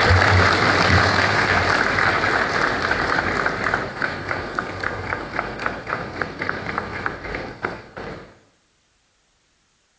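Audience applauding a guest onto the stage, many individual claps that thin out and fade, then cut off abruptly about eight and a half seconds in.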